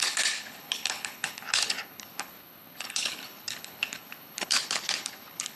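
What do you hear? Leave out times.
Hard plastic clicks and clacks of a Spider-Man transforming robot toy as its jointed limbs and panels are snapped and folded into place by hand. The clicks come irregularly, in short clusters of several quick clicks.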